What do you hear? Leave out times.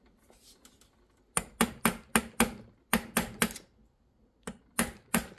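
Hammer striking a steel punch.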